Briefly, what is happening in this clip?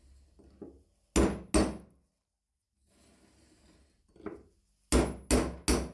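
Irregular sharp knocks and clanks of metal parts and hand tools being struck and handled, some single and some in quick runs of two or three.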